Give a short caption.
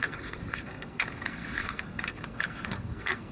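Captain Stag aluminium roll table being set up by hand.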